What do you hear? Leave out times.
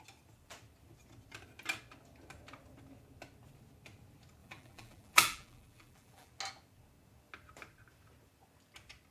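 Irregular plastic clicks and knocks from the covers of a 3D printer's print head being screwed on and fitted into place by hand.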